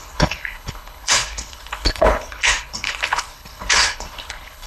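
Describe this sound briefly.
Chopsticks stirring minced pork and shredded white radish in a stainless steel bowl, with irregular clicks and scrapes against the metal.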